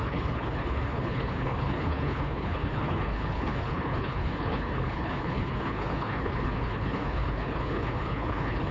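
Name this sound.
truck engine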